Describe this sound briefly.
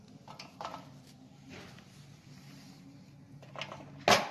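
Handling noises from wiring indicator lamps on a steel panel plate: wire rustling and light knocks against the metal.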